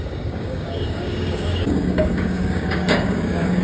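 Steady low rumble of street traffic. A steady low hum joins about halfway through, and a single sharp knock sounds near the end.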